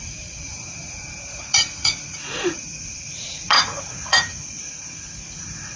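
A metal spoon clinking against a bowl and a plastic tray while curry is served onto rice: four sharp clinks in two pairs, about two seconds apart, over a steady high-pitched tone.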